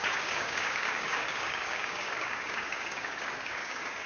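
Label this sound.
applause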